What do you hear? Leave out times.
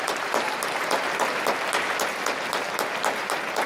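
Audience applauding in a concert hall.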